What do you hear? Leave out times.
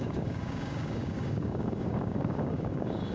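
Motorcycle riding at a steady speed on a paved road: a constant rush of wind on the microphone mixed with engine and road noise.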